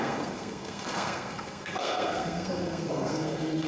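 A gap in the playing: two sharp knocks about two seconds apart, each ringing briefly in the room, over low room noise and faint low held tones near the end.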